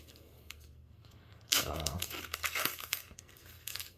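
Foil booster-pack wrapper of the Digimon Card Game being torn open and crinkled, in short bursts; the loudest comes a little under two seconds in.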